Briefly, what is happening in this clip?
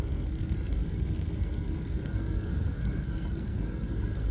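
Cabin noise of an airliner on its takeoff roll: jet engines at takeoff power give steady whining tones over a heavy rumble from the wheels on the runway.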